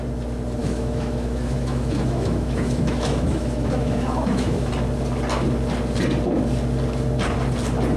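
Irregular footsteps and light knocks, roughly one a second, over a steady low electrical hum.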